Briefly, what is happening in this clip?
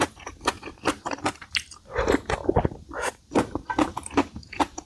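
A person chewing and crunching food, with dense rapid mouth clicks throughout.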